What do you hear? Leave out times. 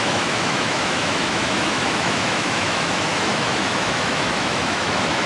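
Mountain creek whitewater cascading through a rocky gorge: a loud, steady rush of falling and churning water.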